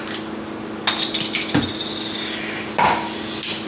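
Glass olive oil bottle being handled and its cap twisted open: a few light clicks and clinks, with a sharp click about three seconds in and another just after.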